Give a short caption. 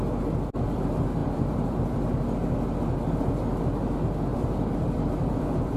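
Steady low rumble of a ship's engine, with wind buffeting the microphone.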